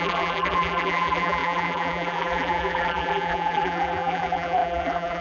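Electric train running noise at a station platform: a steady hum with a pair of whining tones that slowly fall in pitch as the sound gradually fades.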